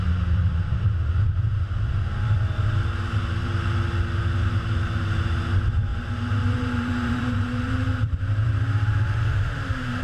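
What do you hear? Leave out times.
Honda S2000's 2.0-litre F20C four-cylinder engine driven hard, revving up in pitch and dropping sharply at each gear change several times. Steady wind and road noise run under it.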